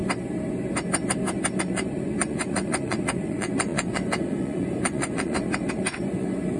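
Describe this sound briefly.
Quick series of light hammer blows on a thin red-hot steel bar against the anvil, over a steady low drone.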